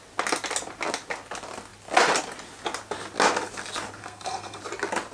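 Cardboard advent calendar door being pressed and torn open along its perforation: a run of crackling tears and clicks, with two louder snaps a little over a second apart around the middle.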